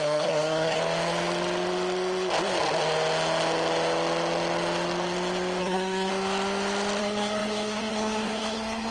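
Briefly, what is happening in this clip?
Suzuki GSX-R750 K5's inline-four engine at speed, heard from on the bike over wind rush.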